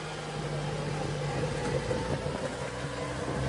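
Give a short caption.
Golf cart driving along, a steady motor hum with noise from the ride.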